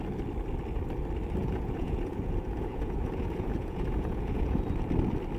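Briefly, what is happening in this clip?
Ripstick casterboard's caster wheels rolling over asphalt.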